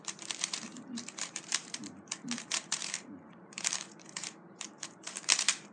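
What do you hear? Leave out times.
3x3 speedcube being solved fast by hand.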